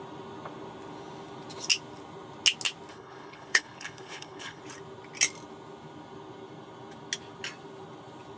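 Metal screw cap being twisted off a small glass bottle: a run of sharp clicks and cracks as the seal breaks, then two light taps as the cap is set down on the table, over a steady low hum.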